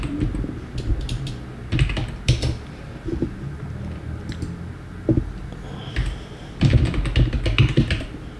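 Typing on a computer keyboard: irregular clusters of key clicks as a file name is entered.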